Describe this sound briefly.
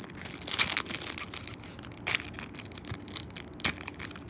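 Foil Pokémon booster pack wrapper crinkling and being torn open by hand.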